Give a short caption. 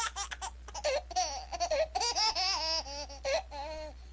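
High-pitched laughter in rapid, repeated bursts, going on almost without pause.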